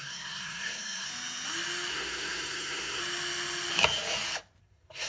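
Cordless drill drilling a hole through the center of a plate. Its motor whine rises in pitch over the first two seconds and then holds steady, with a sharp click about four seconds in. It stops briefly soon after and starts again near the end.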